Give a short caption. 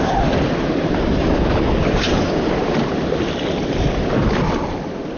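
Wind buffeting the microphone over the lap and slap of small waves against a small boat's hull, with a few sharp clicks.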